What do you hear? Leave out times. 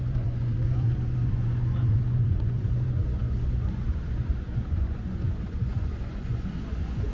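Street traffic on wet pavement.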